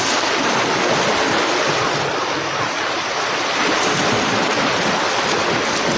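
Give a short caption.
Sea surf washing on a rocky shore: a steady, unbroken hiss.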